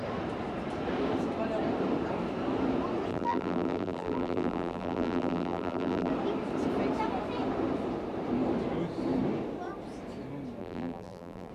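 A train passing close by on the adjacent track, heard from inside a stopped RER commuter train: a steady rush of wheel and motor noise that comes up suddenly at the start and fades about nine and a half seconds in.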